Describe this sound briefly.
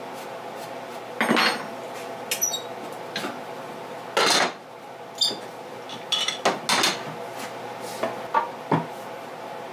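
Steady hand-tool scraping and rasping strokes on the wood of a guitar body, shaping the contour at the neck heel.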